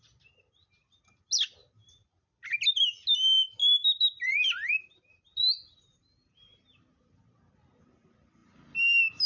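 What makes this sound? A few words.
magpie-robin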